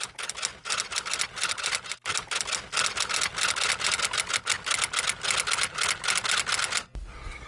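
Rapid typing clicks, several keystrokes a second with a couple of brief pauses, stopping about seven seconds in; a faint low hum follows.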